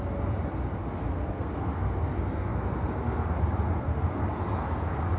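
Steady outdoor background noise: a continuous low rumble with no distinct events.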